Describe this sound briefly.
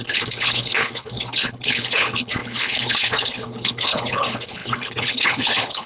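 Whirlpool Vantage top-load washer filling: several streams of water pour from under the tub rim and splash onto a large load of wet towels.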